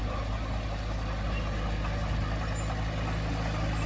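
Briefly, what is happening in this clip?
Bulldozer diesel engine running steadily.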